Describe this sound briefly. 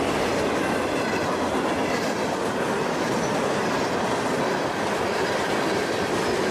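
Freight train cars rolling steadily past on the track, the continuous noise of wheels on rail.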